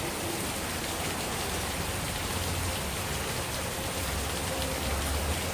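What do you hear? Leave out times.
Heavy rain falling steadily in a thunderstorm, pattering on surfaces close to the microphone.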